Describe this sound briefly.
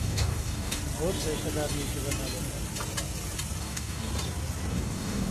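Metal spatula scraping and clicking on a large flat iron griddle while chopped vegetables fry and sizzle on it, with a low rumble underneath.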